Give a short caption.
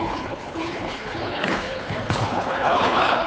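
Indoor hall football match: the ball is kicked and bounces on the hard hall floor with sharp knocks, under continual shouting and calling from players and spectators that echoes in the large hall.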